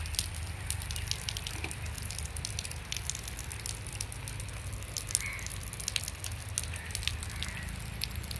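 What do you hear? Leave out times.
Light rain pattering outdoors.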